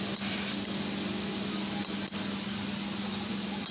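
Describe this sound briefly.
Hammer striking a steel punch set against a truck clutch plate's friction lining and rivets, knocking out the old rivets.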